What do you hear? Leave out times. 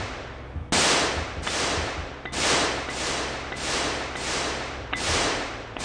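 A palm slapping down hard on the mouth of a cloth-wrapped glass bottle, again and again, in the bottle-bottom 'pop' trick meant to knock the bottom out. About a dozen sharp cracks come at uneven intervals.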